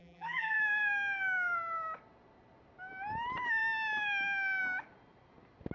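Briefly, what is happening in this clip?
Calico domestic cat meowing over and over, about eleven long drawn-out meows that mostly fall in pitch. This is the call she makes when she wants to be let outside.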